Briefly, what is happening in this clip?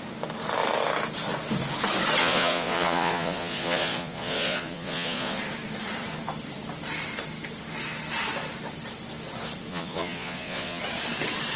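Rustling and scraping of a printed fabric graphic being handled and pressed by hand into the edge of a Texflex display frame, in irregular bursts.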